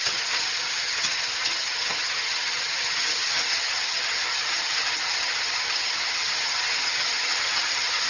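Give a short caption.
Chicken gizzards and freshly added raw chicken livers sizzling steadily in a large aluminium wok.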